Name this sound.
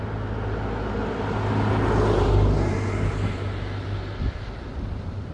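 car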